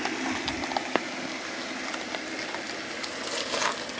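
Jeep Wrangler crawling slowly down a rock ledge: the engine runs low and steady under a noisy hiss, with a few sharp clicks of the tires and suspension working over the rock.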